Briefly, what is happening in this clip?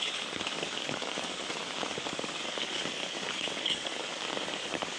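Steady rain falling, a continuous hiss dotted with the ticks of many drops landing close by.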